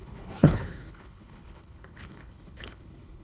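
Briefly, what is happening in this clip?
Objects being handled and set down on a workbench.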